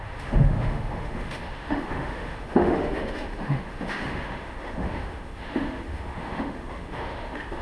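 Footsteps and knocks of someone climbing a steep wooden ladder: irregular thuds every second or so, the loudest early on, with handling rustle over a steady low rumble.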